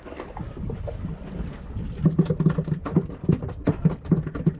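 A freshly caught fish flapping on the boat, its body slapping the deck in a fast, irregular run of hollow thuds that starts about two seconds in.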